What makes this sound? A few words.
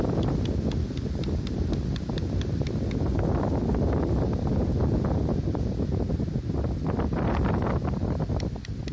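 wind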